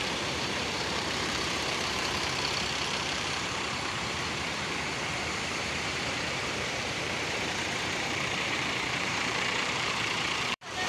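Steady rumble of tour buses idling in a bus park, a continuous even engine noise with no horn sounding; it cuts out for an instant near the end.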